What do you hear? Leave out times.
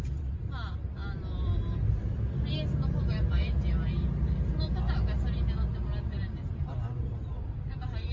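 Cabin noise inside a moving Toyota HiAce van: a steady low rumble of engine and road while it drives, with people talking quietly over it.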